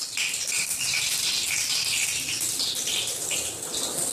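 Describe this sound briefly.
Mustard and cumin seeds spluttering in hot oil: irregular crackling and popping over a steady sizzle, with a few louder pops.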